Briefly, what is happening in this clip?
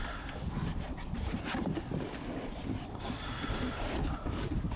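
Cardboard box being unpacked by gloved hands.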